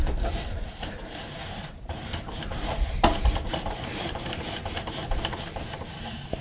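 Print carriage of an Epson WorkForce inkjet printer being pushed by hand back and forth over a paper towel: faint sliding and rubbing with a few light clicks. The towel is wiping excess water off a freshly cleaned print head.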